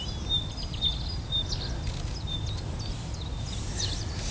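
Small birds chirping and trilling in short, high phrases over a low, steady outdoor rumble, with a soft hiss coming in near the end.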